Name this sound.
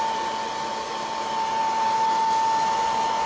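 hair dryer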